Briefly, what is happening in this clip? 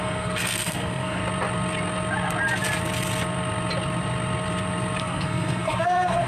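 Scattered light clinks of steel pipe being handled and clamped.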